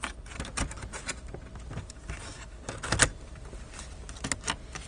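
Light clicks, taps and rattles of a laptop motherboard being handled and pressed down into the plastic and metal base of an HP Pavilion dv7 laptop, with a louder knock about three seconds in.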